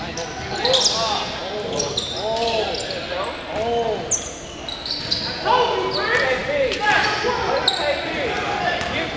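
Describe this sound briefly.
Sounds of a live basketball game in a large gym: the ball bouncing on the hardwood floor and sharp knocks of play, with players' voices calling out, echoing in the hall.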